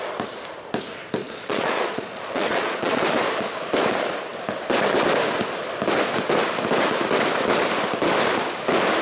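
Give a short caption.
Aerial fireworks firing and bursting in rapid succession, the bursts breaking into dense crackling.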